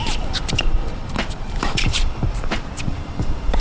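Tennis ball being struck by a racket and bouncing on a hard court: a few sharp pops, the loudest about one and a half seconds in and again near the end, over a steady low rumble.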